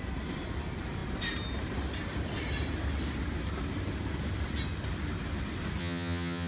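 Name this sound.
freight train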